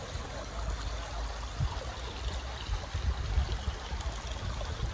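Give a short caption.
Steady rushing outdoor noise with an uneven low rumble and a few faint ticks.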